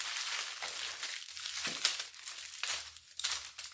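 Wrapped candies and lollipops in plastic wrappers crinkling as a hand rummages through a basket of them, in irregular rustles that thin out near the end.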